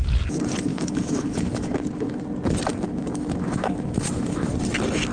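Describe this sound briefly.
Plastic squeeze bottle of Buldak hot sauce being squeezed out over food.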